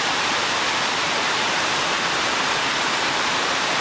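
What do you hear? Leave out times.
Steady rain, an even, dense hiss with no single drops standing out.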